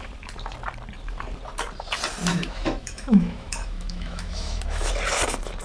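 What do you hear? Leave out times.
People eating spicy instant noodles up close: chewing and slurping, with many short wet mouth clicks and smacks.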